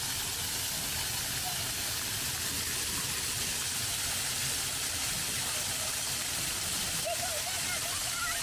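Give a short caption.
Many water jets of a ground-level plaza fountain splashing steadily onto wet paving, with wind buffeting the microphone in a low rumble. Children's voices come through faintly now and then.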